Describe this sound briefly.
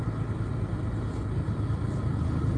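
Steady low rumble of a car's running engine heard from inside the cabin.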